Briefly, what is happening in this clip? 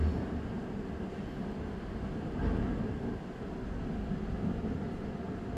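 Busan Metro Line 1 electric subway train pulling away and accelerating: a motor whine rising in pitch over a steady hum.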